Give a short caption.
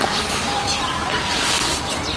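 Stray cats moving about on gravel and being petted.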